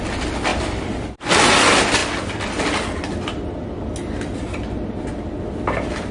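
Rustling of packing paper and handling of wooden wall shelves, loudest for about a second just after a brief dropout a little over half a second in.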